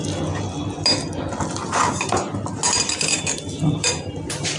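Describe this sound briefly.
Hand beating a besan batter in a stainless steel bowl: irregular clinks and taps against the metal bowl.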